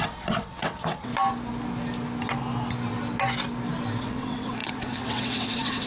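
Wooden spatula stirring egg fried rice in a nonstick wok, knocking against the pan in a quick run of taps. Then, over a steady low hum, a few taps as the rice is scraped from the wok into a ceramic pot, and a brief grinding hiss of sesame seeds being ground over it.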